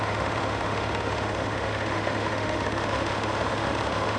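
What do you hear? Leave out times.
Caterpillar C15 inline-six diesel truck engine idling steadily, heard up close in the engine bay.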